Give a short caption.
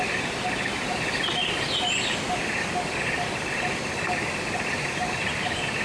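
Tropical forest background: a steady, pulsing insect buzz.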